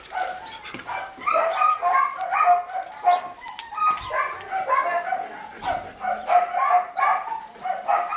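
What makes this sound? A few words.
dog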